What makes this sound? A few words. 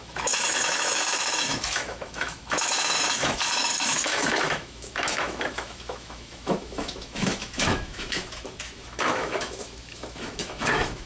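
metal rattling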